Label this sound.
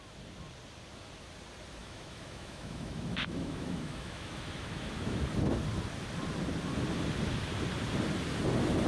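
wind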